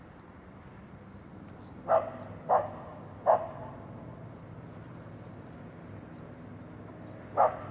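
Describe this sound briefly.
A dog barking.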